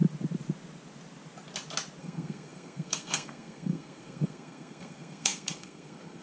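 Push-button keys on a Bang & Olufsen Beomaster 1000 receiver being pressed: three pairs of sharp clicks, with soft low thumps in between.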